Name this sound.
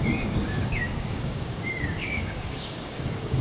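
rain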